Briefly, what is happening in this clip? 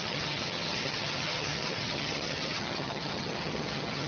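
Steady rush of water: a rain-swollen mountain stream running in white water, and heavy rain falling.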